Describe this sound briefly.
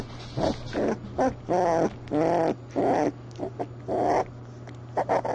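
A litter of two-week-old English Bull Terrier puppies crying and whining in a quick string of short, high-pitched calls, with a faint steady hum underneath.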